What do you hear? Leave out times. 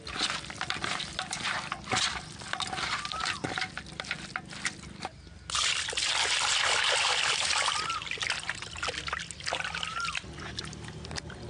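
Wet squelching and slapping of raw rabbit meat kneaded by hand in a steel bowl.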